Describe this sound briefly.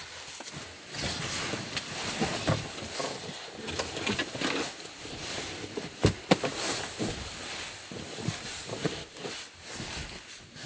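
Close-up handling noises: irregular rustling, scraping and light knocks of objects being moved and worked by hand.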